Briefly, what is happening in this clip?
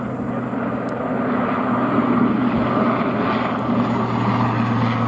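De Havilland Canada Dash 8 Q400 turboprop on final approach, its twin PW150A engines and six-bladed propellers giving a steady propeller drone.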